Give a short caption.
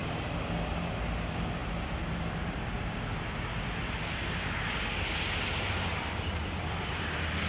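Road traffic on a busy multi-lane road.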